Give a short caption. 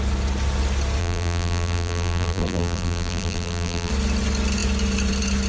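Trailer-mounted concrete pump running steadily under load.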